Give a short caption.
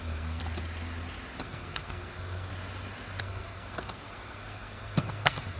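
Computer keyboard keystrokes: about ten separate, irregularly spaced clicks as a user name and password are typed, over a faint low hum.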